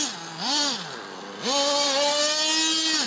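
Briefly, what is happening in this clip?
Nitro engine of a 1/8-scale XTM two-speed RC buggy, revving up and falling off again and again as it is driven in bursts.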